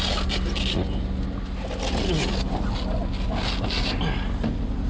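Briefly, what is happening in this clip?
Boat engines running steadily underway, with scraping, rustling and knocks as a deck hatch lid is lifted and an insulated fish bag full of bagged ice is pulled open and handled.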